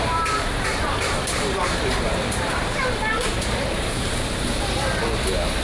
Lane, Mínshēng St, New Taipei City - Food Street
New Taipei City, Taiwan, 13 November, 17:41